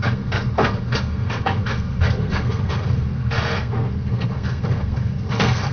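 A home printer printing a page: a run of short mechanical whirs and clicks, about three a second, with a longer whir a little past the middle and a sharper click near the end.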